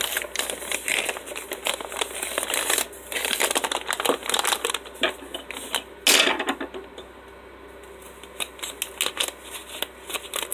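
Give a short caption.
Plastic poly mailer being cut open with scissors and handled: a dense run of crinkles, snips and rustles.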